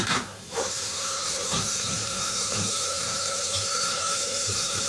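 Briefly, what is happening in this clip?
A metal utensil stirring and scraping in a frying pan, with repeated clinks and knocks against the pan over the hiss of food sizzling.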